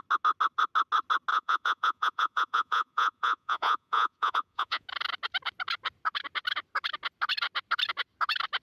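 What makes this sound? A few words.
partridge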